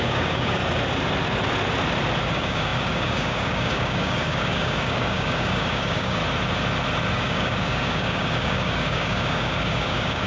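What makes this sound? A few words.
truck engine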